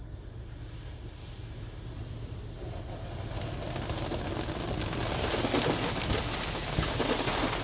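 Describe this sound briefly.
Heard from inside a pickup cab.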